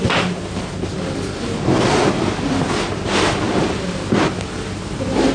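Hands rubbing and rustling over skin or cloth during a massage, in a few soft strokes. There is a sharp click just after the start and a smaller one about four seconds in.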